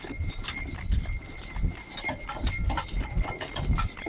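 A team of two small horses moving along a packed snowy road, their hoofbeats coming in a steady, dense run. Quick high jingling and clicking runs over the hoofbeats throughout.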